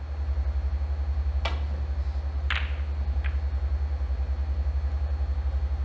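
Snooker balls clicking during a shot: a sharp click of the cue striking the cue ball, a louder ball-on-ball click about a second later, and a lighter click just after. A low steady hum runs underneath.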